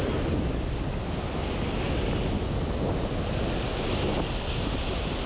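Wind buffeting the microphone over the steady wash of small surf breaking and running up the sand.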